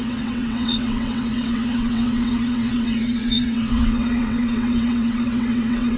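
Electric heat gun running steadily, a constant motor hum under the hiss of blown air, as it shrinks heat-shrink tubing onto the cable's wires.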